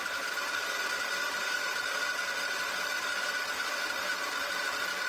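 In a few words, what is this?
toy washing machine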